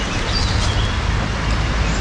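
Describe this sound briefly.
Outdoor ambience.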